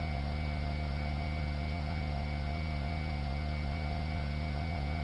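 A steady, unchanging low hum with a few faint steady high tones above it.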